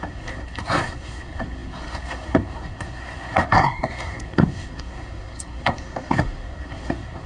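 Metal bracket assembly carrying the alternator and power steering pump knocking and clinking against the engine as it is shifted into place: a few sharp scattered knocks, the loudest about three and a half seconds in, followed by a brief ring.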